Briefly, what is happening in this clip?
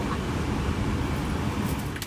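Steady low rumble of a moving passenger train heard from inside the coach: wheels running on the track.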